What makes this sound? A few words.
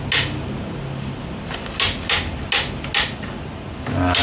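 printer ribbon spool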